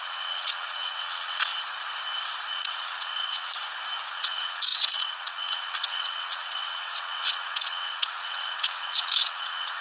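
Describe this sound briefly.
Eurasian tree sparrows pecking and husking sunflower seeds on a feeder tray: irregular sharp clicks and taps, some in quick clusters.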